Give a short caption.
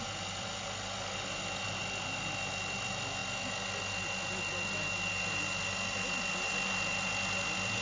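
Radio-controlled scale Airwolf (Bell 222) model helicopter in flight.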